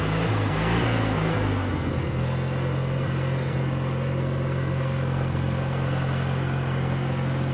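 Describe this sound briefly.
Riding lawn mower's small engine running.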